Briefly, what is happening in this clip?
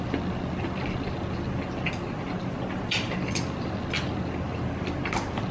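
Eating sounds: chewing, with a few sharp clicks of chopsticks picking at food in a plastic takeaway tray, over a steady low hum.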